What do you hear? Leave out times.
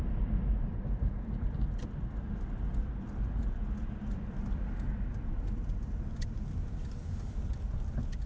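Car driving, heard from inside the cabin.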